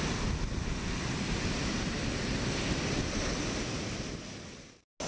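Ocean surf breaking on a beach with wind buffeting the microphone, fading out about five seconds in; after a short gap a quieter, steady hiss takes over.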